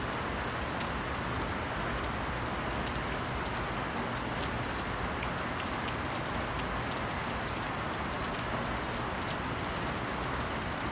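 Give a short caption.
A steady rain shower falling, an even hiss.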